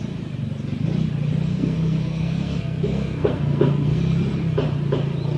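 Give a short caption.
A small engine running steadily with a low, slightly wavering hum, with scattered faint clicks over it.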